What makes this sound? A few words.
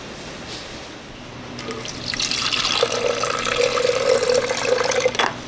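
blender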